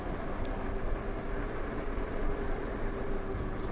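Steady rumble of wind and road noise from riding an Ola S1 Pro electric scooter at speed, with a faint steady whine above it.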